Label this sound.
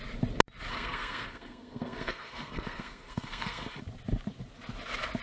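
skis on snow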